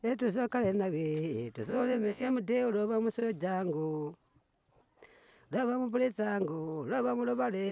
Manjolo, Binga, Zimbabwe - Ester's lullaby for a boy...
Margaret Munkuli records her mum, Ester Munenge singing a lullaby for a boy (...you can hear the little boy's reactions in the background...). Such songs are created by mothers for their children and usually sung while the mother is working, baby on her back, in the fields, fetching water, or working at home. Today the custom is slowly getting lost and it’s mainly the older women who can still sing such songs to please and calm a baby.
a recording from the radio project "Women documenting women stories" with Zubo Trust, a women’s organization in Binga Zimbabwe bringing women together for self-empowerment.